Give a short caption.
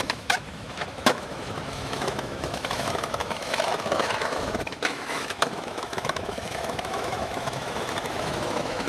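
Skateboard wheels rolling over stone paving, with a series of sharp clacks from the board and wheels striking the ground and paving joints.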